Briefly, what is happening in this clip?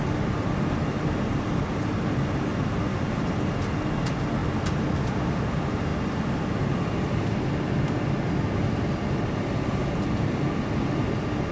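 Boeing 747-400's Pratt & Whitney PW4056 turbofans running at taxi power, heard inside the upper-deck cabin as a steady engine noise with a low steady hum.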